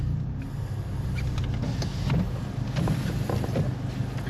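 Car engine idling, a steady low hum heard inside the cabin, with scattered small clicks and taps.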